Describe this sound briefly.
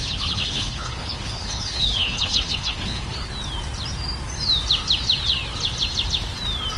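Swallows twittering in flight.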